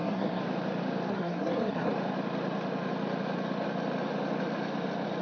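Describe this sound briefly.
A vehicle's engine running steadily on the move.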